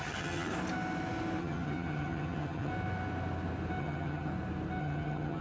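Ford 5.4-litre V8 starting: a brief crank that catches about half a second in, then settles into a steady idle.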